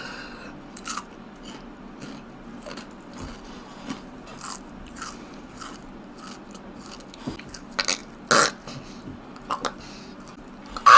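A person chewing a black scorpion: scattered soft crunches and clicks of the mouth at work. Near the end comes a loud, strained vocal cry.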